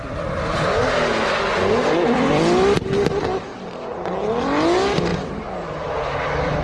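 Drift car engine revving hard and dropping back repeatedly through a slide, its pitch climbing steeply twice, over the hiss of spinning tyres.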